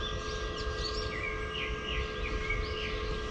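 Small birds chirping faintly in a quick string of short, high, curving notes over a low steady outdoor background hum.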